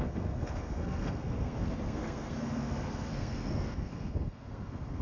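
Wind buffeting the microphone of a moving bicycle, with a motor vehicle's engine hum and tyre hiss passing by around the middle.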